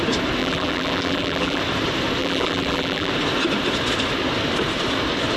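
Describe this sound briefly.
A steady droning background noise, with a few light taps and clicks as rubber hydraulic steering hoses are handled and fitted under the Jeep.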